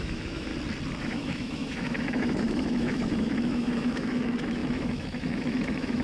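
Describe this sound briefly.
Mountain bike rolling fast downhill over grass and dirt.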